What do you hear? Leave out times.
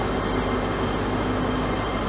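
Hitachi Class 800 electric multiple-unit train moving slowly along the platform.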